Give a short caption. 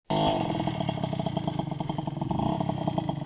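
Suzuki TS-X two-stroke dirt bike engine idling steadily.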